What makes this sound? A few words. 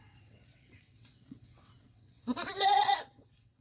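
goat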